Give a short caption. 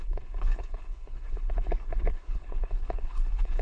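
Bicycle rattling and knocking as it rolls over a rough dirt track, a quick irregular run of sharp knocks, with wind buffeting the microphone as a constant low rumble.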